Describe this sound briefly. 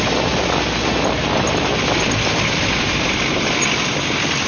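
Off-road 4x4 engine idling steadily.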